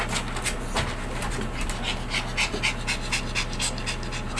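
Maltese puppy panting, a quick even run of short breaths, over a low steady hum.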